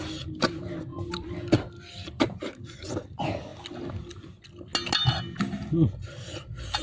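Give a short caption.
Cooked snail shells clicking and scraping against a metal plate as they are picked up one by one, in many short irregular clinks.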